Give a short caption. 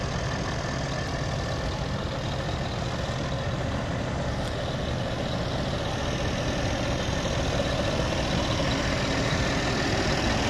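Scania G480 truck's straight-six diesel engine idling steadily.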